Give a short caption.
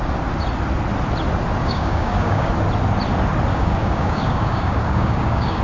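Sparrows chirping.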